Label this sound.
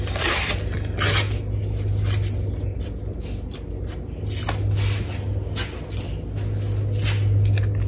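paper wrapper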